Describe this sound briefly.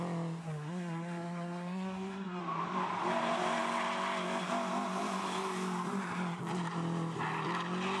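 Rally car engine running hard, its pitch rising and falling with the revs, with tyres squealing.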